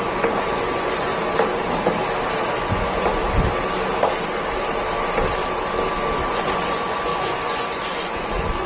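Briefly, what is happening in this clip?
Sardines in tomato sauce simmering and bubbling in a nonstick frying pan, over the steady whirr of a portable electric cooktop's cooling fan, with scattered light clicks and scrapes from a wooden spatula.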